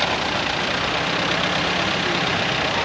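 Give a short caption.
Vintage David Brown tractor engine running steadily at low revs.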